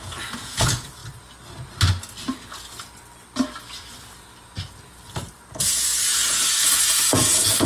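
Irregular knocks and thuds as raw beef strips are dropped and handled in a large metal colander in a stainless steel sink. About five and a half seconds in, the kitchen tap turns on and water runs steadily over the meat as it is rinsed, with a couple of loud clunks against the colander.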